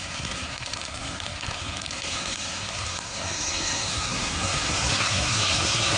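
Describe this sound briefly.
Articulated tram running along snow-covered rails and passing close by, its rumble growing steadily louder.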